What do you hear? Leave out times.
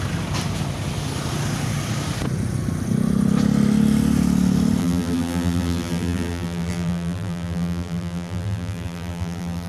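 Street traffic, motorcycles and cars going by, with a few faint bird chirps.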